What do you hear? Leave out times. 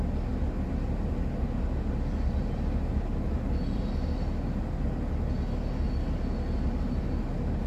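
Freight train's gondola cars rolling past, a steady rumble of wheels on rail, with brief high squeals several times.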